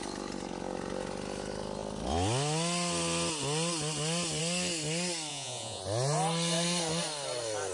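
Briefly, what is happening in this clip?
Two-stroke chainsaw cutting a felled teak log.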